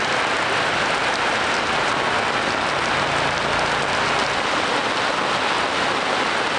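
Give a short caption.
Heavy rain pouring down steadily, a dense loud hiss.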